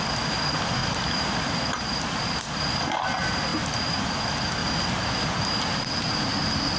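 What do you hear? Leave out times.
Split-wood campfire crackling, with a few sharp pops, over the steady high trill of crickets.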